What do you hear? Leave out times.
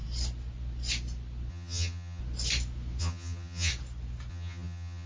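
Grooming scissors snipping through a miniature poodle's fur: about a dozen crisp, separate snips at uneven intervals.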